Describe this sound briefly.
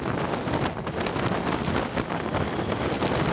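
Steady wind rushing over the microphone of a moving motorcycle, with the motorcycle's running noise underneath.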